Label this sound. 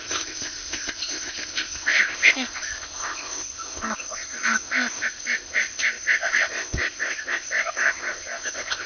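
duck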